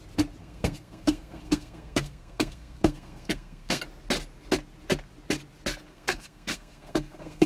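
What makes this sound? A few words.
digging tool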